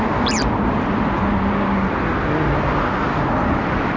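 Steady road traffic noise from cars passing, with a brief high squeak about half a second in.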